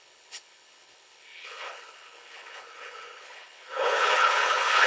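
A man breathing out hard while flexing into bodybuilding poses: a softer breath about one and a half seconds in, then a longer, louder hissing exhale about four seconds in as he tenses into a front pose.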